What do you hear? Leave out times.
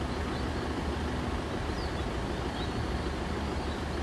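Steady outdoor background hiss with a low rumble, with several short, high, falling bird chirps scattered through the later part.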